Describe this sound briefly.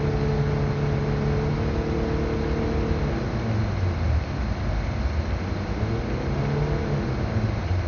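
Air conditioning blower rushing air out of a Hyundai Starex van's dash vents while the engine runs.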